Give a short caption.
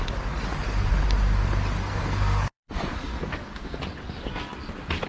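Wind rumbling on a small action camera's microphone over faint outdoor ambience.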